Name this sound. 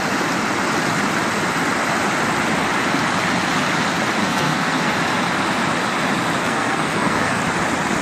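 creek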